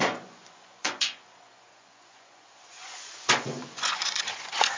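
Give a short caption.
Footsteps and knocks on the steel ladder and deck plating inside a submarine as someone climbs down between compartments: irregular sharp thuds and clanks.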